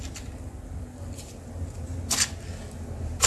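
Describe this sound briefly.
Metal hoe blade chopping into and scraping dry, stony garden soil.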